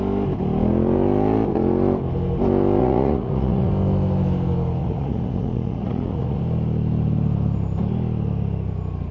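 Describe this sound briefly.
KTM 1290 Super Duke R's 1301 cc V-twin under way.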